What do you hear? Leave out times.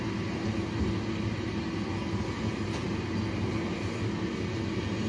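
Steady hum with an even hiss from a neonatal incubator and the premature baby's breathing equipment.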